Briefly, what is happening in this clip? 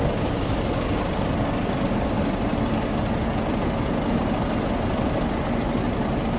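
Steady hum of a Class 458 electric multiple unit standing at the platform, its onboard equipment running while the train waits.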